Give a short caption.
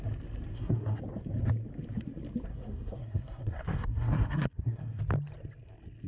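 Muffled underwater rumble heard through a camera's waterproof housing.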